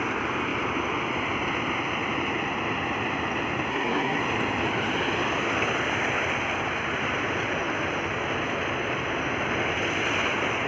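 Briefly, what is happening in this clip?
Plasser ballast cleaning machine at work on the track: its engines, excavating chain and spoil conveyors running together in a loud, steady mechanical din, with slow sweeps in pitch now and then.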